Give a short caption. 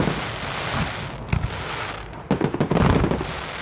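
Aerial fireworks display.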